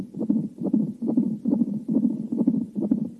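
An unborn baby's heartbeat: a fast, regular pulse of about four beats a second. It stops just before the end.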